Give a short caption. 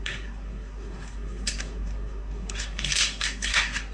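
Kitchen scissors snipping through the shells of cooked king crab legs, with crisp cracks of shell: a few scattered cuts.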